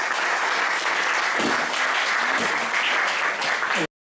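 Audience applauding steadily, cut off suddenly about four seconds in.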